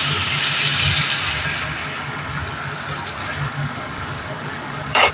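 Sprite poured from a can into a hot frying pan of beef ribs and potatoes, a splashing hiss that fades over the first two seconds into a quieter steady bubbling. One sharp click about five seconds in.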